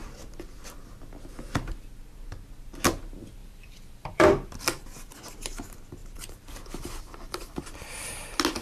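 Cardboard packaging being opened by hand: a folding knife slits the seal with small clicks and scrapes, a sharp knock about four and a half seconds in, then cardboard rubbing as the inner box slides out of its sleeve.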